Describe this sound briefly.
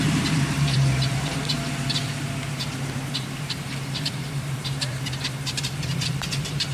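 A low, steady engine hum that swells and eases a little in level, with faint scattered ticks above it.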